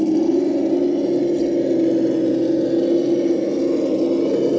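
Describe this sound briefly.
Traxxas TRX-4 RC rock crawler's electric motor and geared drivetrain whining steadily as the truck creeps over logs and boulders.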